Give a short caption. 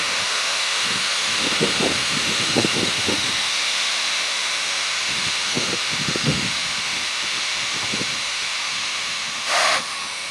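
Compressed air hissing steadily out of a Case IH Patriot 50 series sprayer's air suspension through its quarter-turn dump valve as the suspension is let down.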